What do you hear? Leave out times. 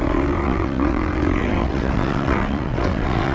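Kawasaki KX450 motocross bike's four-stroke single-cylinder engine running hard under the rider, its pitch rising and falling as the throttle opens and closes.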